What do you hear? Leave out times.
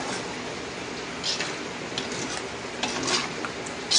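Ground pork and tomato sauce sizzling steadily in a stainless frying pan.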